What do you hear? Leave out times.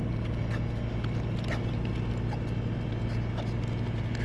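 Brazing torch burning with a steady rushing noise while a copper joint on a liquid line filter drier is brazed.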